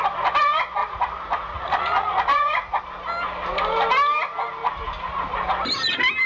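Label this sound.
poultry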